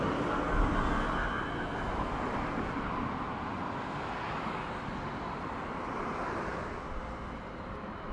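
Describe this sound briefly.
Electric tram pulling away from a stop.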